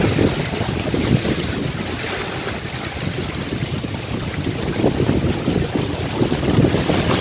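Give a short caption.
Wind buffeting the microphone in uneven gusts over small sea waves washing against shoreline rocks.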